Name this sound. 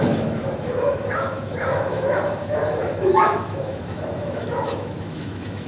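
dog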